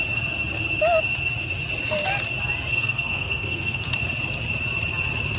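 Steady, unbroken high-pitched insect drone, with a few short chirps about half a second, a second and a half, and two seconds in.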